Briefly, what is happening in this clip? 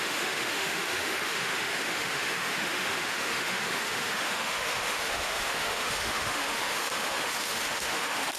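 Vizla river rapids at spring high water, rushing over low dolomite steps.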